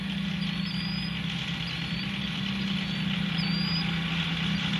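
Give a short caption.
Cessna 421's two geared, turbocharged piston engines running at low taxi power with both propellers turning, a steady low drone that grows steadily louder as the twin taxis toward the microphone.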